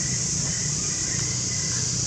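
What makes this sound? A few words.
vehicle engine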